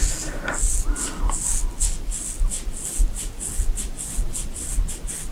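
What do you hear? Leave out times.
Fingertips rubbing in circles over the hair and scalp at the back of the head.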